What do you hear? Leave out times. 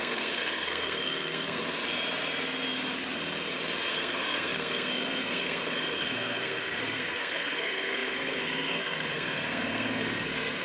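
Electric kitchen mixer running steadily at speed, with a high, slightly wavering motor whine.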